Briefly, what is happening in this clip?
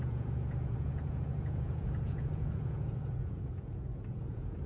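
Diesel engine drone and road noise heard inside the cab of a Kenworth T680 semi-truck at highway speed: a steady low hum with tyre noise.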